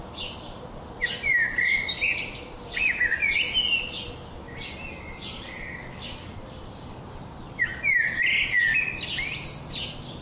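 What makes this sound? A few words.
bird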